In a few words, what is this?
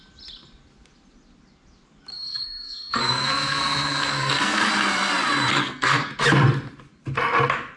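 cordless drill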